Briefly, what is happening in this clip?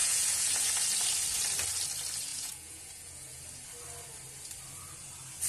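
Chopped ginger and garlic hit hot oil with cumin seeds in a kadhai.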